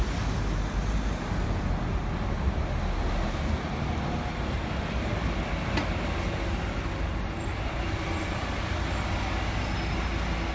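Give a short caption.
Steady road traffic on a busy city high street, engines and tyres running past.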